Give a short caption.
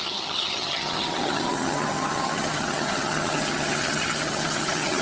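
A train running at speed heard from an open coach window: steady wind and wheel noise.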